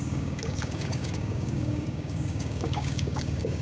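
Water splashing and dripping beside a wooden canoe as a fishing longline is handled and pulled from the water, with scattered small clicks over a steady low hum.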